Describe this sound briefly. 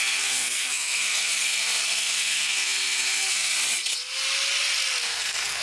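Corded angle grinder with a cut-off wheel cutting through a metal lead screw: a steady high grinding hiss over the motor's whine.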